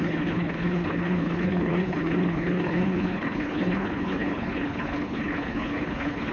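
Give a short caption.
Massey Ferguson 390T tractor engine idling, heard from inside the cab, with a rumbling noise.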